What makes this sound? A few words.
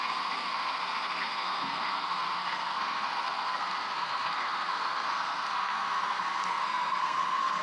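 model train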